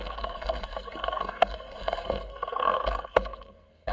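Scuffing, rustling and occasional sharp knocks of mountain bikes being pushed on foot up a dirt forest trail, over a steady low rumble. A few seconds in, the sound sinks to faint, then cuts back in abruptly.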